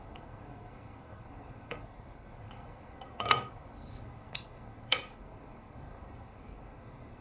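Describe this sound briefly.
Dough being rolled out by hand with a wooden rolling pin on a silicone baking mat: about six sharp light clicks and clinks as the pin is handled.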